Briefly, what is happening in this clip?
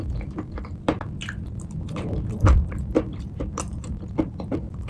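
Close-up chewing and crunching of chalk mixed into a wet paste, a dense run of irregular sharp crackles, with a metal spoon clinking and scraping in a ceramic bowl.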